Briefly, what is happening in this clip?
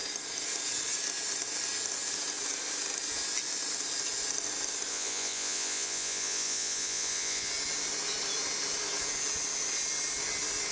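Mini bench grinder running with a small buffing wheel while the brass top of a miner's lamp is held against it: a steady whir of motor and rubbing, the pitch wavering slightly as the part is pressed on.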